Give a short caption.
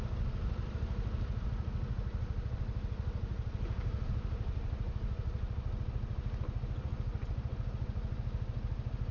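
Yamaha NMAX scooter's single-cylinder engine running at a steady speed under a dense low rumble.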